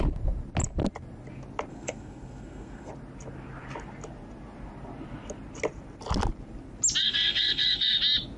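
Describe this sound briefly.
Black-capped chickadee calling.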